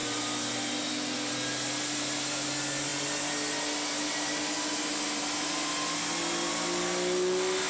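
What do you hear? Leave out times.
Triumph 1050 three-cylinder motorcycle engine running on a roller dyno.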